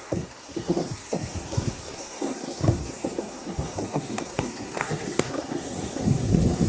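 Choppy lake water full of broken-up spring ice sloshing against a kayak, with light clinks of small ice pieces here and there and a louder low rush near the end.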